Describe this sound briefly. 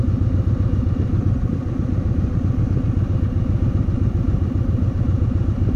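Kawasaki VN2000's big V-twin engine running steadily, with an even pulse that holds the same pace throughout.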